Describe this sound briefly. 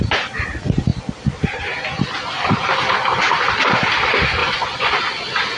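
Fry jack dough, the first test piece, frying in hot oil in a skillet.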